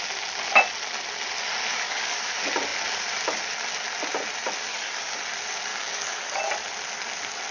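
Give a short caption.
Onions and mustard paste frying in hot oil in a non-stick pan, a steady sizzle, while a spatula stirs them, with scattered sharp clicks throughout.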